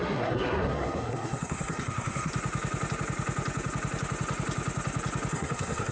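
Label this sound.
motorcycle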